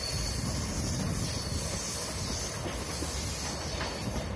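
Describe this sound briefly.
Train running along the track, heard from aboard: a steady rumble of wheels on rail with a thin, high-pitched wheel squeal that breaks off briefly a few times.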